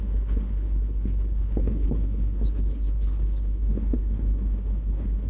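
Marker writing on a whiteboard: a few light taps, with short high squeaks about two and a half seconds in, over a steady low electrical hum.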